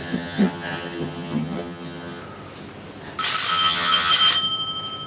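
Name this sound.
doorbell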